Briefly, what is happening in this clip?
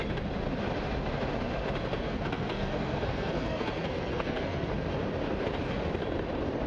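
Freight cars of a CN mixed freight train rolling past: a steady rumble of steel wheels on the rails.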